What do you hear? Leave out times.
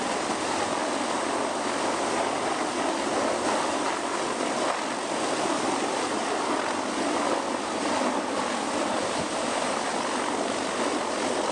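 CH-53E Super Stallion heavy-lift helicopter, its three turbine engines and rotors running steadily in flight with a sling load.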